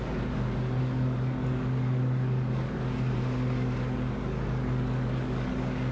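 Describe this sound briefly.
Husqvarna YTA24V48 riding lawn tractor mowing: its 24 hp V-twin engine runs at a steady pitch under load, with the blades in the 48-inch deck whirring as they cut grass.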